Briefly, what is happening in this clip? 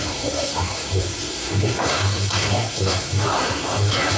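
Trumpet mushrooms sizzling in a frying pan while they are stirred.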